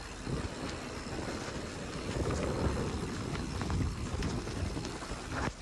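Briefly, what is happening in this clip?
Mountain bike descending a dirt singletrack at speed.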